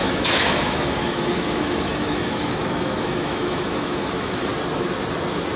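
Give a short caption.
Plastic recycling shredder and crusher line running steadily, a dense mechanical din of the machine and its conveyors working through shredded plastic waste.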